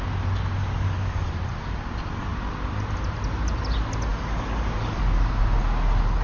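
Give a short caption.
Outdoor ambience in a town park: a steady low rumble with a wash of noise, and short high bird chirps scattered throughout.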